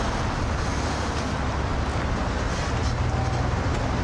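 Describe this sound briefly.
Steady road-vehicle noise: a continuous low rumble with a hiss over it.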